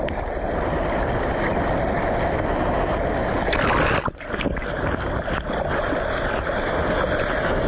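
Rushing seawater and wind noise on an action camera's microphone as a surfboard moves through whitewater, a steady dense rush with a brief drop about halfway through.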